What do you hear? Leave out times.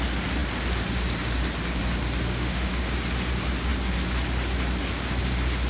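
Antique belt-driven threshing machine running steadily, with a dense rushing clatter of straw and chaff going through it and out the blower stack over a constant low drone of the drive.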